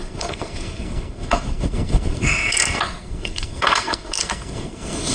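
Steel hand tools clinking and a socket ratchet clicking as a socket and ratchet are fitted onto a motorcycle's rear axle nut. The sound is a string of separate sharp clicks, with a short rattling run about two and a half seconds in.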